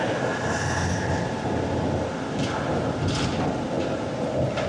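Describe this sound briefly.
Vehicle running, heard from inside the cabin: a steady road rumble with rattles and several sharp knocks.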